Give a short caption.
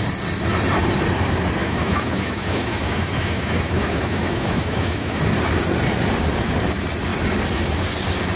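Coal cars of a freight train rolling past close by on a curve: a steady rumble of steel wheels on rail with a continuous high-pitched wheel squeal.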